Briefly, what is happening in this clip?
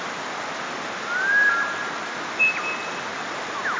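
Mountain stream rushing steadily over rocks. Over it come frequent short, high chirps and whistles at irregular intervals, some sliding down in pitch, some up, some held briefly on one note.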